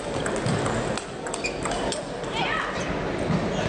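Table tennis balls clicking sharply and irregularly off bats and tables, over the steady hubbub of many voices echoing in a large sports hall.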